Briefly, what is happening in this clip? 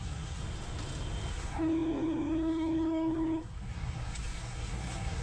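Bus horn honking.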